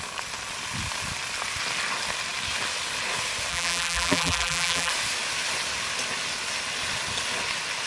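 Tomato puree sizzling loudly as it hits hot oil and fried spice paste in a large kadai and is stirred in with a spatula. The hiss swells to its loudest about halfway through, with a few soft knocks of the spatula against the pan.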